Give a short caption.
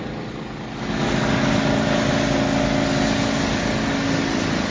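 Iveco EuroStar 440E42 tractor unit's diesel engine idling steadily.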